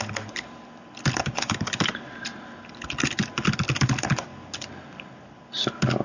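Typing on a computer keyboard in four quick bursts of keystrokes, separated by pauses of about a second.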